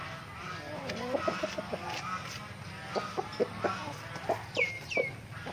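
Backyard chickens clucking while they feed: a run of short, repeated clucks starting about a second in, with two brief high falling calls just after the middle.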